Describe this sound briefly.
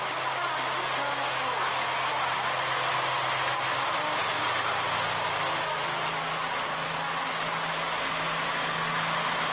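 Two-car JR West KiHa 120 diesel railcar pulling away from a platform: steady engine drone with low tones, growing louder with wheel and rail noise as the cars pass close by. It fades as the train draws away.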